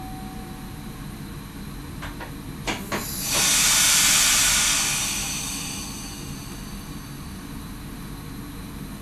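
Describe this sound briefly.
Cab of an NS SGM Sprinter electric train.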